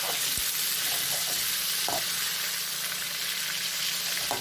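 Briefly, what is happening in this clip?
Chicken pieces lightly frying in hot oil in an aluminium wok, a steady sizzling hiss. Scattered sharp clicks and knocks come from a metal skimmer turning the pieces against the pan.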